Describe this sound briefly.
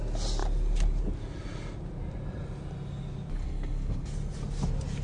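Car moving off, heard from inside the cabin.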